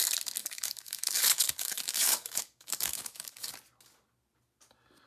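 Trading-card pack wrapper being torn open and crinkled by hand, a dense crackling rustle for about two and a half seconds, then a few softer rustles and clicks as the cards are slid out, fading to quiet about four seconds in.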